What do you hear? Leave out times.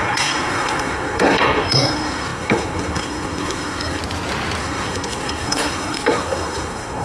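Scattered sharp metallic clicks and knocks of a socket wrench on a long extension being fitted and turned on the subframe's rear mount bolt, tightening it on a repaired stud.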